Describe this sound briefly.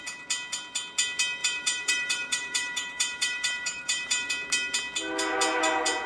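Railroad crossing bell ringing rapidly and steadily as the crossing signals are activated for an approaching train.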